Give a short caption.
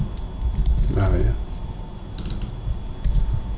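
Computer keyboard typing in short bursts of key clicks, with pauses between the bursts.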